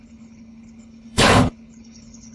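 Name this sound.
bow shot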